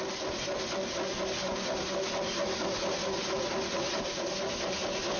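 Steam locomotive running, heard from inside the cab beside its oil-fired firebox: a steady drone with a fast, even chuffing about four times a second.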